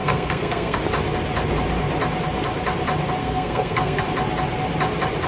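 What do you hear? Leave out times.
Batter-coated banana slices deep-frying in hot oil on a high flame: a steady sizzle with frequent irregular crackles and pops, and a faint steady tone underneath.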